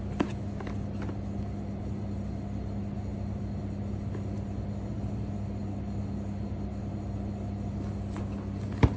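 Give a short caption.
A steady low hum at one fixed pitch, with a few scattered soft taps and clicks from hands handling a cardboard phone box.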